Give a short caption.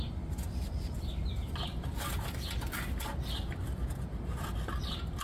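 Ratchet and socket clicking in short runs as bolts on a 2006 Honda Odyssey's driveshaft bearing and exhaust heat shield are turned.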